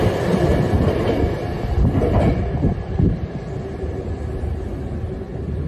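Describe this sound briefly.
Hankyu 9000 series electric train running through the station at speed without stopping.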